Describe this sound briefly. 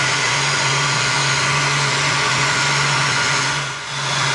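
A motor-driven machine running: a loud, steady whir over a low hum.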